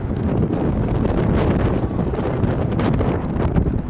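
Wind buffeting a handheld camcorder's microphone on an open ship deck: a loud, steady rumble with small gusts.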